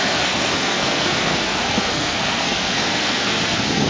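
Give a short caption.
Loud, continuous sea surf on a pebbly shore.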